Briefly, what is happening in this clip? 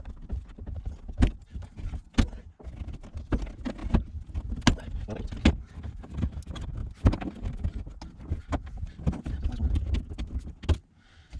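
Irregular clicks, knocks and rattles of a particle-board interior panel being pried off a 1982 VW Vanagon's sliding door, its clips popping out, over a low rumble of handling.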